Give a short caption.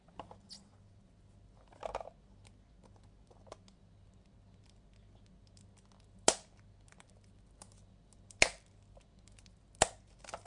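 Cellophane (plastic foil) wrapper on a new compact cassette case being picked at and torn off by fingers. Scattered clicks and a few sharp snaps come first.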